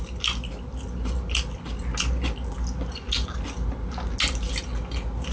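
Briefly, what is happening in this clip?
Close-miked mouth sounds of a man eating steamed dumplings.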